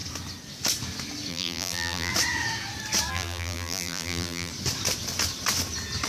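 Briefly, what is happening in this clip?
A duck and a rooster fighting: irregular wing flapping, with sharp slaps of wings against each other and against bodies.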